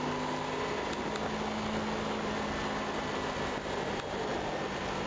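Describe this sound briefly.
Honda VFR800 V4 sport-bike engine running under way, heard from the rider's seat with wind rush over the microphone. The engine note holds steady.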